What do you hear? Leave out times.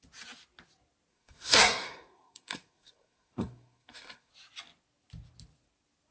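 Kitchen knife cutting through peeled yam and knocking on a wooden cutting board.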